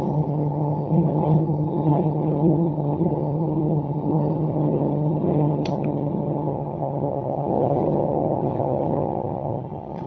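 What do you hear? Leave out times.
Running noise of the Saphir Odoriko, an E261 series electric train, heard inside a passenger compartment: a steady low rumble with a faint hum.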